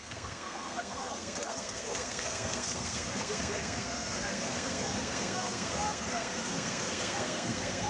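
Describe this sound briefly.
Ocean surf breaking and washing up the beach, with wind rushing on the microphone.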